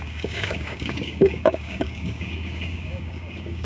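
A few sharp knocks as a mud-coated brick mould is handled and set down on sandy ground, the loudest about one and a half seconds in, over a steady low hum.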